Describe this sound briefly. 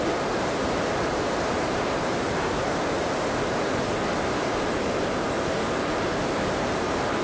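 Steady rush of airflow over a wing-mounted camera on an ultralight aircraft in flight, with the engine only faintly heard under the wind.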